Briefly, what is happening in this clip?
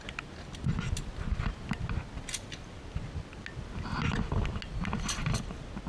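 Scattered clicks, knocks and rustling of hands working in a shallow, muddy creek as something is pulled up out of the mud.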